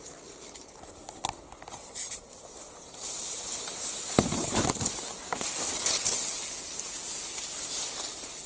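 Tall reed stems rustling and brushing as someone pushes through them on foot, with footsteps. A few scattered clicks at first, then louder continuous rustling and crackling from about three seconds in.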